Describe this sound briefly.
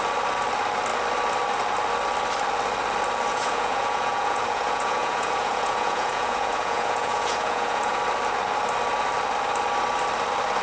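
Film projector running: a steady mechanical whir and clatter of its motor and film-pulling mechanism, with a few faint clicks.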